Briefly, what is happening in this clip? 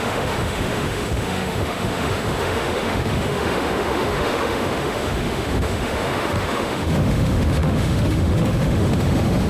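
Sikorsky CH-53E Super Stallion heavy-lift helicopter hovering close overhead: loud, steady rotor and engine noise.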